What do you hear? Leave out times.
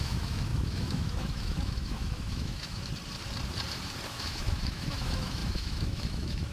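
Wind buffeting the microphone in a steady low rumble while being towed on skis, over an even hiss from skis gliding across snow.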